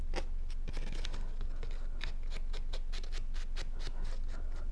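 Foam ink blending tool rubbed on a black ink pad and brushed onto the edge of a cardstock piece to shade it. It makes short, dry scratchy strokes, a few at first and then several a second from about two seconds in.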